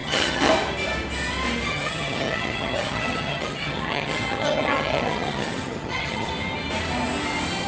Zhengyi N. Rd., Sanchong Dist., New Taipei City - In the restaurant
In the restaurant
Sony Hi-MD MZ-RH1 +Sony ECM-MS907